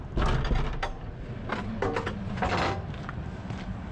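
A metal-framed glass entrance door knocking and clunking shut, with a second knock just after, then a brief rustle.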